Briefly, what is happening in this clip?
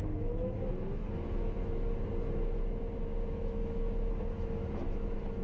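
Wheeled TeleSkid skid steer's diesel engine running inside the enclosed cab, its pitch rising and falling as the machine drives and pushes snow.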